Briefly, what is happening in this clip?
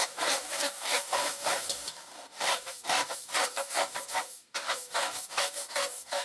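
Time-lapse sound of a lawn tractor's mower deck being taken off: a fast, sped-up run of clicks, knocks and scraping that is thin and high with no low end.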